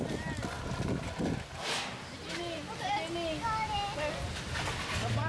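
Children's voices chattering and calling, with one sharp knock about one and a half seconds in and a low steady hum starting near the end.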